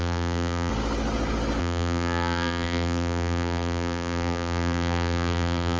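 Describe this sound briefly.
Vehicle engine running steadily with road and tyre noise, heard from inside the cabin while driving.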